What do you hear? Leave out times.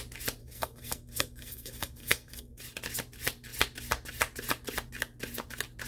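A deck of large tarot cards being shuffled by hand, overhand.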